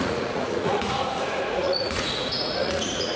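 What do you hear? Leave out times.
A basketball bouncing on a hardwood gym floor during live play, with short high sneaker squeaks and players' and coaches' shouts, all echoing in a large sports hall.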